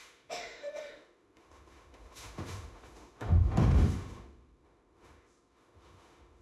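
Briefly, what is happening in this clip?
Judo throw landing.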